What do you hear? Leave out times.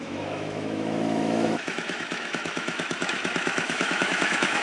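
Vintage military motorcycle engine running as it rides along with two people aboard, giving a rapid, even beat of exhaust pulses.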